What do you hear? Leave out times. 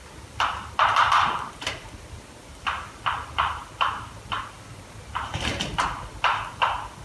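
Chalk writing on a blackboard.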